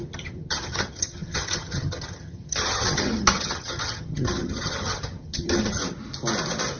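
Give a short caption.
Loose coins being slid, picked through and dropped by hand on a tabletop, a continuous run of metallic clinking and clatter.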